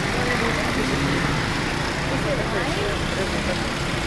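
Steady din of busy street traffic, engines running, with faint voices chattering in the background.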